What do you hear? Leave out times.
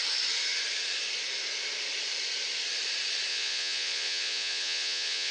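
Handheld hair dryer blowing steadily on a camera's shutter-release button, warming it to loosen what is probably grease build-up making the button stick.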